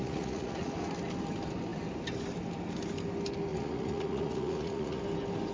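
Cabin noise of an Airbus A319 rolling out on the runway just after touchdown, with its wing spoilers up. A steady rush of engine and air noise carries a steady droning tone, and there are a few light clicks and knocks.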